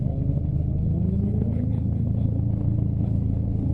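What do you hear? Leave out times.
Nissan 240SX's SR20DET turbocharged four-cylinder engine running steadily at a loud idle.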